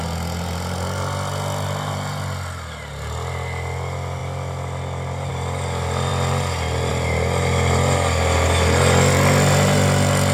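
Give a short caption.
ATV engine running under load as the quad is driven through snow, the revs easing off and climbing again several times.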